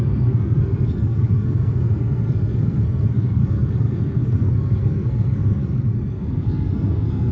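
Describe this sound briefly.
Steady low rumble of a jet airliner's cabin in flight, engine and airflow noise heard from a window seat during the descent.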